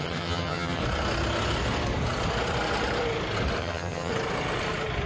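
John Deere 5310 tractor's three-cylinder common-rail diesel engine running steadily while the tractor wades through muddy water.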